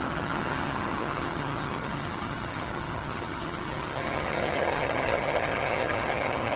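BMW E46 M3 CS's straight-six engine idling steadily through an Eisenmann exhaust, growing a little louder and brighter about four seconds in.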